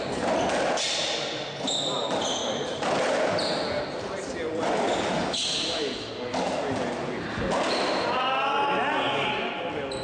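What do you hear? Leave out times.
Racketball rally: the ball struck by rackets and smacking off the court walls in quick irregular hits, with short high squeaks from shoes on the wooden floor.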